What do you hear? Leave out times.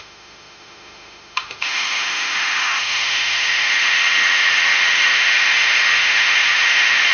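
Plastic LEGO Technic gear train of the 42082 crane whirring steadily as its functions are driven.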